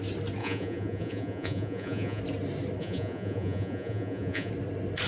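Hands rubbing aftershave splash onto wet skin with soft wet swishes, then a few sharp slaps near the end as the palms pat it onto the face and neck.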